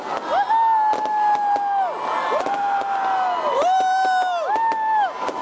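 Aerial fireworks going off: a rapid run of sharp crackling pops, with several long whistling tones over them, each holding steady for about a second before dropping away.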